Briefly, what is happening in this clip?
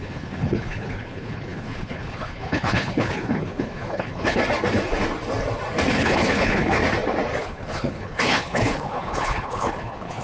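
Express passenger train running at speed: the coach's wheels clatter over rail joints over a steady rumble, heard from the coach doorway. The noise swells into louder rushes several times.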